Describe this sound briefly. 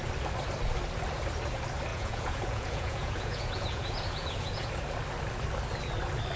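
Shallow water running steadily over a flat bed, a continuous rush with some trickling.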